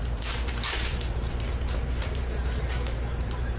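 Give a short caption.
Packaging of sports-card boxes and packs being handled.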